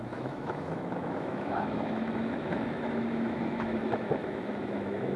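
Backfire Ranger X2 electric skateboard rolling on asphalt: steady tyre and road noise, with a steady motor whine from about one and a half seconds in and a couple of light clicks over the road surface.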